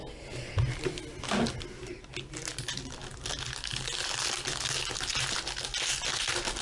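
Foil wrapper of an Upper Deck Black Diamond hockey card pack crinkling as it is handled and pulled open, with louder, denser crackling in the second half.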